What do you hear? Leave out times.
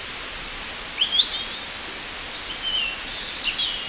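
Birds chirping, with many short, high-pitched calls and a few quick trills scattered throughout, over a steady background hiss.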